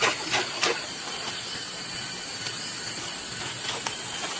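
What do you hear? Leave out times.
Live crabs being swished and rinsed in a shallow stream.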